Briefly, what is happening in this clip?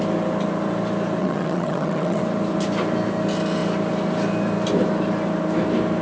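Steady electrical hum of a JR West 207 series electric train standing still, heard from the gangway between two motor cars, with faint metallic rattles from the gangway plates.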